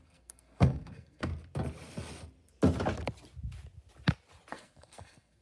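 Handling noise: three dull thunks, about one, three and four seconds in, with rustling and scraping between them and a few lighter knocks near the end, as things are moved about by hand.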